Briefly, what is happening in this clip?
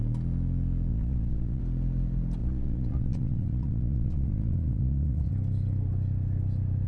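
Zastava Yugo's small inline-four engine running steadily, heard from inside the cabin as the car creeps forward in low gear; its note wavers a little early on.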